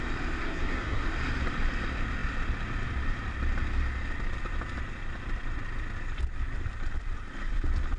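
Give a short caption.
Trail bike engine running while riding a rough dirt track, its pitch rising and falling with the throttle several times, over a steady heavy low rumble.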